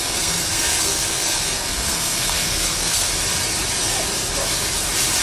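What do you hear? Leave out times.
Danish F class 0-6-0T steam tank locomotive standing with steam up, hissing steadily.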